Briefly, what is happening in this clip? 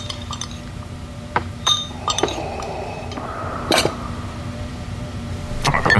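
Glasses and tableware clinking in a quiet room: scattered light clinks, some ringing briefly, over a faint steady hum.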